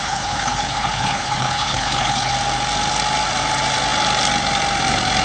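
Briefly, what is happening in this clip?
Grillo Climber 10 AWD 27 ride-on brush mower's engine running steadily as it cuts through tall grass and weeds, with a steady high whine over the engine.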